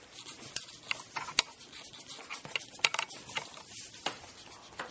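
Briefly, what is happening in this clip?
Pencil scratching on paper in quick, repeated sketching strokes: short scratchy rasps in uneven runs, with some sharper strokes standing out.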